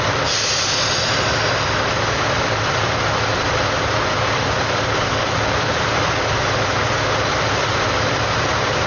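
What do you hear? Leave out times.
A JR Central KiHa 85 series diesel railcar idling at a standstill, its Cummins diesel engines giving a steady low drone.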